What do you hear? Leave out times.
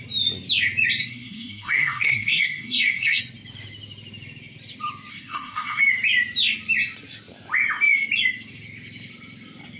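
A songbird singing loudly in a varied stream of chirps, rapid trills and downward-sliding whistles, coming in runs separated by short pauses.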